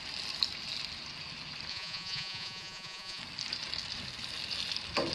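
Hot oil sizzling steadily as oliebollen, Dutch dough balls, deep-fry in a pot on a camp stove. A brief louder noise comes near the end.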